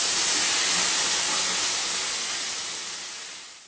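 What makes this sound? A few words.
shower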